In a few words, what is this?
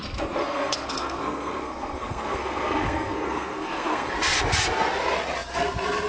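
cutting torch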